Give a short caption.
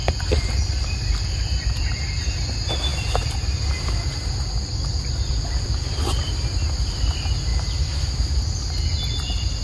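Steady high-pitched drone of forest insects, over a low rumble, with scattered short chirps and a few faint clicks.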